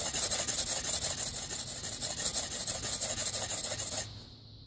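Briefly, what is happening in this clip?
Fine gray silicon-carbide Scotch-Brite pad scrubbed quickly back and forth by hand over an engine block's head gasket deck, a steady rasping hiss, blending down a nick in the sealing surface.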